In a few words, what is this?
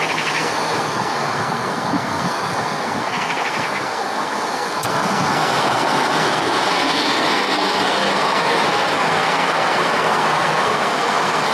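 ambient noise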